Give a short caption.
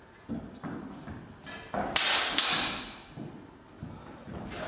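Swords and bucklers clashing in sparring.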